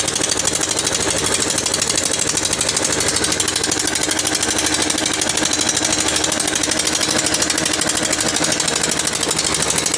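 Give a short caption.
Chinese-made Petter-type diesel engine, rated 25 hp, running steadily at working speed with a fast, even pounding as it drives a belt-driven atta chakki flour mill.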